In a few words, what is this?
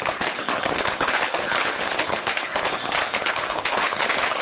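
firecrackers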